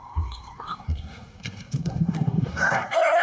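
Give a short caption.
Chickens clucking and calling in the coop.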